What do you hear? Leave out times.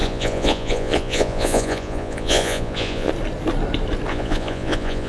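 A person eating peeled shrimp coated in chopped chili sauce: repeated biting and chewing, with many small mouth clicks. Louder bites come now and then.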